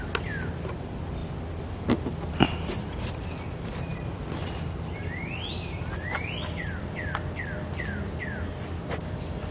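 Birds calling: short falling chirps, two rising calls about halfway, then a run of falling chirps about two a second, over a steady low background hum. Two soft knocks sound a couple of seconds in.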